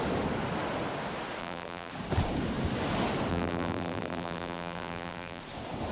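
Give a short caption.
Waves washing up onto a sandy beach.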